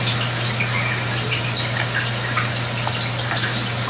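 A faint, steady low hum with scattered small soft clicks and taps from fingers handling wires and a small circuit board.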